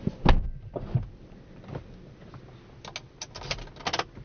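BMW M6 (E63) door shutting with one loud thud about half a second in, heard from inside the cabin. A few faint clicks and knocks follow as the driver settles in, with a quick run of clicks near the end.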